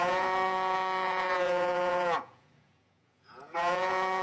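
A cow mooing twice. The first moo is long and even in pitch and drops off as it ends. After a gap of over a second, a second moo starts with a rise in pitch and holds steady.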